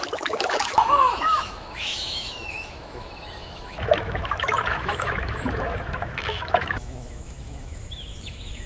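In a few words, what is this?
animal calls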